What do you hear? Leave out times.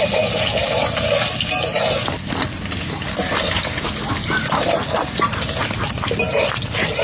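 Raw rice grains being crushed with a stone pestle in a stone mortar: irregular knocks of stone on stone with gritty crunching of the grains.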